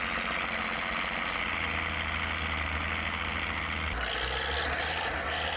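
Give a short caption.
Fiat 1300 DT tractor's six-cylinder diesel engine running steadily under load while pulling a plough.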